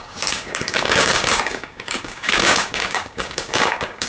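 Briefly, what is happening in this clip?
Plastic bag and product packaging crinkling and rustling in irregular spells as used-up items are rummaged through and pulled out.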